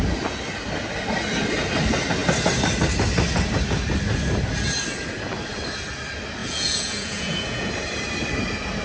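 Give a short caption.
CN double-stack intermodal freight train's container well cars rolling past close by: a steady rumble and clatter of steel wheels on rail, with a thin high wheel squeal over it.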